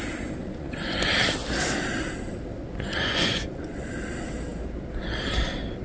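Soft breathing close to the microphone: a handful of short breaths, spaced a second or so apart.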